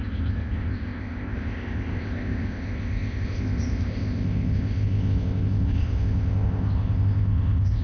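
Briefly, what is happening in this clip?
Outdoor ambience.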